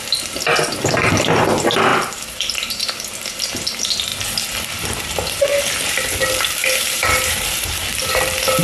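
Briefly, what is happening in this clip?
Sliced onions sizzling in oil in a metal pot, frying towards golden brown, while a wooden spatula stirs them and scrapes against the pot.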